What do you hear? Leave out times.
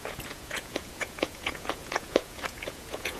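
Close-miked chewing of a large mouthful of pork-belly-wrapped rice ball (nikumaki onigiri): a steady run of short mouth clicks as the bite is chewed.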